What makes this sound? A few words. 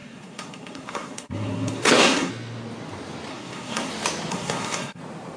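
dart blaster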